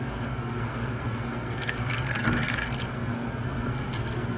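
Kitchen knife cutting through a skipjack tuna, the blade scraping and clicking along the backbone in a burst about two seconds in, over a steady low hum.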